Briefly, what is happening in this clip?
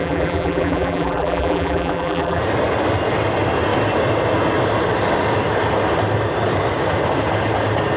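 Double-stack intermodal train's well cars rolling past: a steady noise of steel wheels on the rail.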